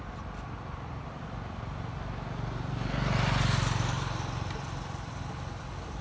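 A motor vehicle driving past on the road, growing louder to a peak a little past halfway and fading away again, over a steady background hum.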